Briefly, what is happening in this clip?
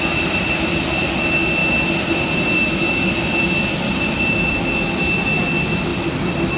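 Steady jet-aircraft whine over a low rumble on an airport apron: several constant high tones that do not change in pitch.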